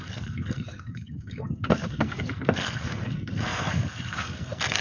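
Wind rumbling on the microphone over water sloshing against the hull of a small outrigger fishing boat, with a few light ticks from the handline being worked.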